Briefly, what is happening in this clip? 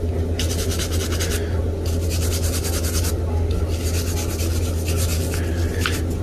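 Hand tools working a small wooden carving: a few light clicks and cuts.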